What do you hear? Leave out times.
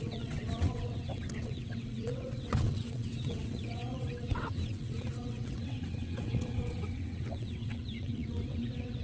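A flock of free-ranging chickens clucking softly and frequently as they forage.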